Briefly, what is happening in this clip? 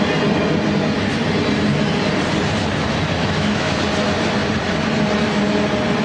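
Freight train of enclosed autorack cars rolling past: a steady, loud noise of steel wheels running on the rails.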